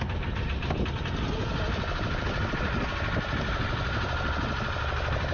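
Fishing boat's engine running steadily with a low, even rumble. A faint steady whine comes in about a second in and fades near the end.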